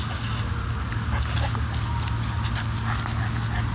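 A dog panting in quick, quiet breaths.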